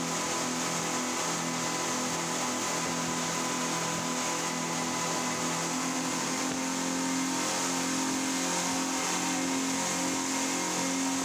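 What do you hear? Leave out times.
Twin outboard motors of a speedboat running at speed, a steady drone over the rush of water from the wake.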